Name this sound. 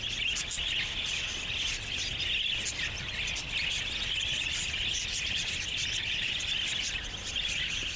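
budgerigar flock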